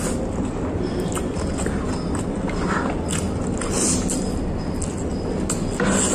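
Close eating sounds of egg noodles being chewed, with small mouth clicks. Near the end, a metal fork and spoon clink sharply twice against the plate while gathering noodles.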